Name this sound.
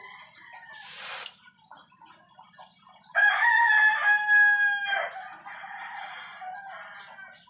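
rooster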